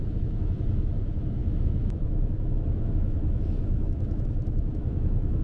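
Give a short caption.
Steady low engine and road rumble of a bus on the move, heard from inside the cabin.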